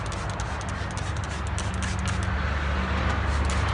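Trigger spray bottle squirting in many short, irregular hissing spurts, over a steady low rumble of wind on the microphone.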